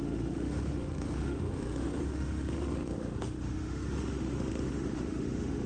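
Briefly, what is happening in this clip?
ATV engine running steadily while riding over a rough gravel trail, with rattle from the ride.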